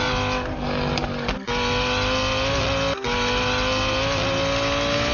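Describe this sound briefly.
Supercar engine accelerating hard.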